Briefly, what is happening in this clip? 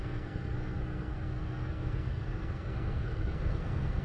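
Yamaha Vixion R's 155 cc single-cylinder engine running at steady cruising revs under a heavy rumble of riding wind on the microphone.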